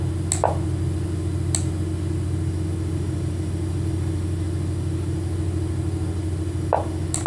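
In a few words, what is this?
chess move sound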